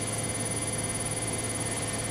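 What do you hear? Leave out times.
Steady electrical hum with a faint high whine over background hiss, with a couple of faint clicks.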